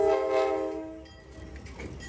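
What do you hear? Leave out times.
Diesel locomotive 558 pulling away under power, its engine giving a heavy low rumble while a bell rings in a steady repeating pattern.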